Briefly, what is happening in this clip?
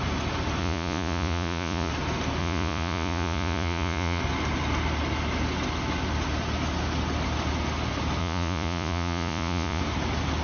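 Combine harvester running steadily at working speed: its diesel engine and threshing machinery give a continuous loud mechanical din over a steady low hum.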